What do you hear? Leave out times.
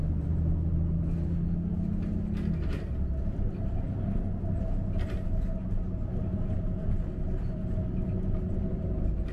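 Inside a moving city bus: engine and road rumble running steadily.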